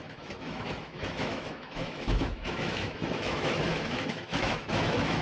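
A plastic shopping bag rustling and crinkling without a break as groceries are handled, with a few louder crackles.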